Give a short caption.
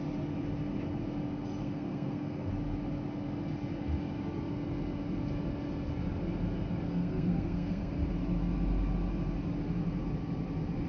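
Movilift passenger lift car travelling in its shaft.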